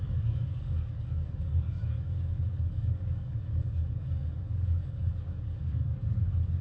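Cab noise of a Class 50 diesel-electric locomotive under way: its English Electric V16 diesel engine running with a steady, loud low rumble.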